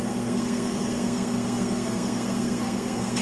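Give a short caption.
A metal fork scraping and clinking against a plate as noodles are eaten, a few short clinks.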